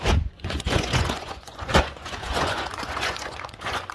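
Amazon shipping mailer bag being handled and turned over, its packaging crinkling and rustling in irregular crackles, with the sharpest crackle about two seconds in.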